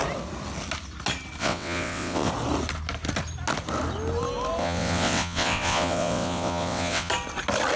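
Skateboard wheels rolling on concrete, broken by a dozen or so sharp clacks of board pops, landings and the board hitting a metal rail during rail tricks.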